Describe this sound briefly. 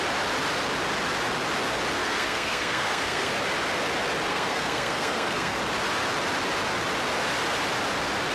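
Freefall wind on the camera microphone: a loud, steady rush of air as a tandem skydiving pair falls.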